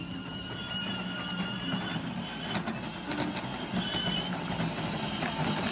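Battery-powered children's ride-on toy Jeep driving, its electric motors and gearboxes whining steadily while the plastic wheels rumble over brick pavers, growing a little louder as it comes closer.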